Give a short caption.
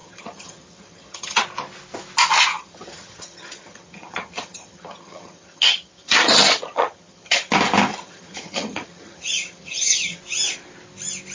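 Handling noise from hands working servo wires around a plastic drone frame: irregular clicks, rustles and scrapes.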